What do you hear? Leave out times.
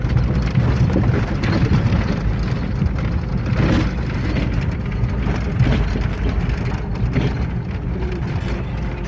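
Four-wheel-drive Jeep driving slowly on a dirt track, heard from inside the cabin: a steady low engine and road rumble with occasional knocks from bumps.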